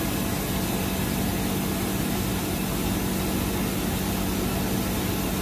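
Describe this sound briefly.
2008 Tsugami SS20 Swiss-type CNC lathe running with its back spindle turning at a steady 500 RPM: an even machine hum with a constant low tone and a hiss over it.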